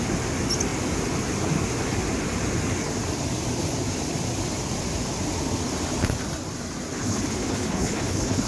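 Steady rush of a shallow stream running over rocks, with wind on the microphone.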